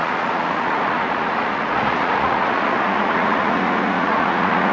Queens University, Belfast, UK - Queen’s University Belfast
Recording of vehicles, pedestrian cross lights, pedestrians, and distant passer-by chatter.